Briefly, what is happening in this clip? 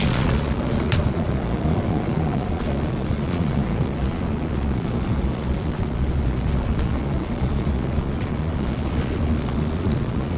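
Crickets and other night insects trilling steadily: a continuous high buzz with a fast, even pulse, over low rumbling background noise. A few faint clicks stand out.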